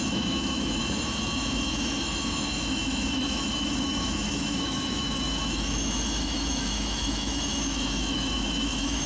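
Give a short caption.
A machine running steadily: a low rumble under a high whine that wavers slightly in pitch a few times.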